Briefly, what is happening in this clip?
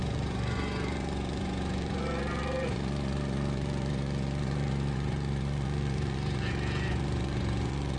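An engine running steadily at an even speed, with several short livestock calls heard over it.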